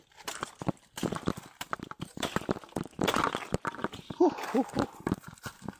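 Footsteps crunching on dry leaf litter and brushing through tall grass and undergrowth, an irregular run of crackles and rustles. A short pitched sound comes through about four and a half seconds in.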